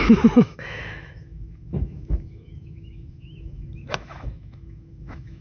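A golf shot with a pitching wedge: a sharp, loud strike and swish right at the start, then quiet outdoor air with one sharp click about four seconds in.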